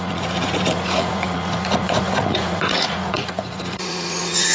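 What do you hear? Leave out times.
Motor of a combination woodworking machine's table saw running with a steady hum.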